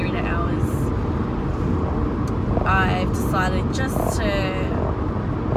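Steady road and engine rumble of a moving car, heard inside the cabin, with a few short bursts of a woman's voice about two and a half to four and a half seconds in.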